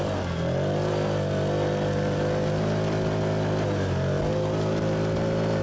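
Side-by-side engine running hard under load while towing snow tubes. Its revs dip briefly twice, about a quarter second in and again about four seconds in, and climb back each time.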